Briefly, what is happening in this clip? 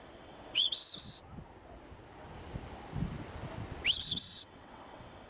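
Sheepdog handler's whistle commands to a working sheepdog.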